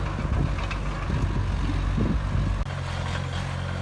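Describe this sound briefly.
Small crawler bulldozer's diesel engine running steadily as the blade pushes dirt and rock.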